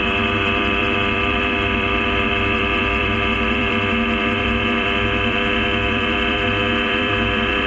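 Gyrocopter engine and propeller running at a steady pitch: a loud, even drone with a low rumble beneath.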